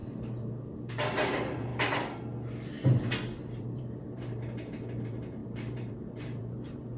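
Kitchen oven door being opened and shut and a baking pan set in: a few short clatters between about a half and three seconds in, over a steady low hum.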